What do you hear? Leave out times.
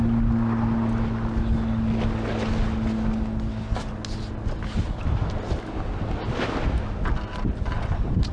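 Wind buffeting the camera microphone by the sea, with scattered knocks of handling.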